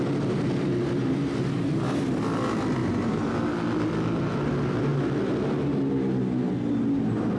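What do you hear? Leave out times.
Several small four-stroke youth ATVs (manual-shift mini quads) racing together, their engines overlapping and rising and falling in pitch as they rev through the gears.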